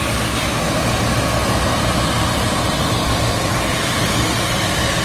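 Vacuum cleaner run as a blower, its motor running and air rushing steadily out of the hose nozzle aimed straight at a wet car window.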